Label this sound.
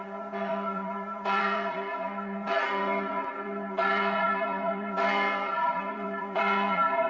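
church bell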